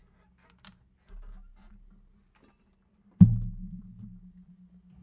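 Scattered light clicks of a sealed trading-card hobby box being handled and pulled from a cardboard case, then one sharp, loud knock about three and a half seconds in as the box is set down on the desk.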